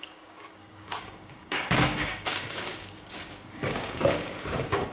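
Unboxing handling noise: a knock about two seconds in, then rustling and crinkling of plastic wrapping and the cardboard box as the bagged spotlight is lifted out.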